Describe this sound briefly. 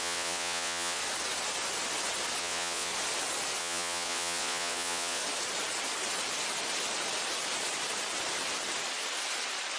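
An Aviat Husky A-1C's four-cylinder engine and propeller, heard under a heavy rush of wind on an outside-mounted camera, the engine tone wavering through the approach.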